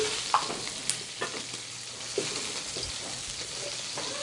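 Pork rib pieces in oil and water and tomatillos browning, frying in pans on a gas stovetop: a steady sizzle with scattered small pops.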